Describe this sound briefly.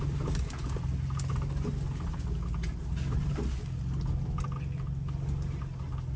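Four-wheel-drive vehicle driving an off-road track: a steady low engine and tyre rumble with scattered knocks and rattles from the rough ground.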